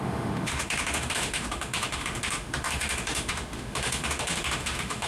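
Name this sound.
computer keyboard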